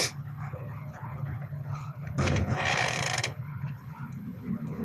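Metal parts of a disassembled power steering pump being handled: a sharp click at the start, then a knock a little over two seconds in followed by about half a second of scraping, over a steady low hum.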